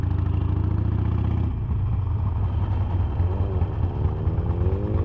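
Harley-Davidson Nightster's 1200 cc V-twin running at low revs through a tight U-turn, then accelerating with a rising engine note over the last couple of seconds.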